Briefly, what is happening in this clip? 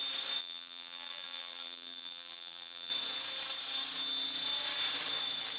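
Blade 500 3D electric RC helicopter in flight.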